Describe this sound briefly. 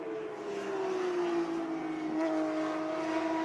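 Racing car engines running hard around the circuit.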